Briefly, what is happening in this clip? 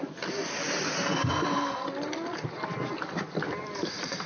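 Newborn Labrador puppy squeaking in short cries that rise and fall.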